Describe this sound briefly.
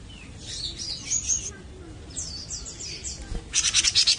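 Caged jenggot mini songbird singing.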